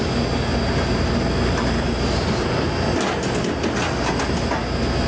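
Steady rumble and hiss of a commercial kitchen's ventilation fan. From about three seconds in come light knocks and taps as bell peppers are handled and set down on a plastic cutting board.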